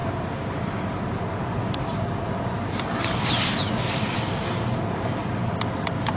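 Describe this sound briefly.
Outdoor street ambience with a steady low rumble of distant traffic.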